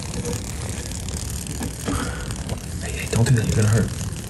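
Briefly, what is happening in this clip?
Mostly quiet room tone.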